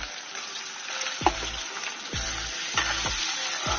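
Small whole potatoes sizzling in hot oil in a stainless steel pan, a steady hiss, while a metal spoon stirs them, scraping and knocking against the pan about six times.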